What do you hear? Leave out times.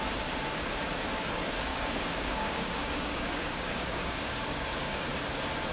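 Automatic rollover car wash running over a car: a steady rush of spinning brushes and water spray, with a faint broken whine through it.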